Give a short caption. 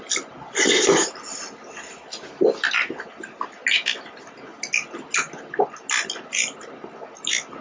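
Close-up wet eating sounds of fruit jelly with red grapes: chewing and squishing, mixed with sharp clicks and scrapes of a plastic spoon in a plastic cup.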